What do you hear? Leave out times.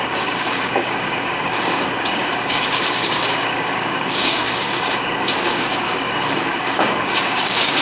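Long-bristled hog-hair flat brush working oil paint on paper and palette.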